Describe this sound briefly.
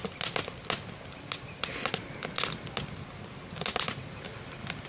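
Wood campfire crackling and popping under meat grilling on the grate.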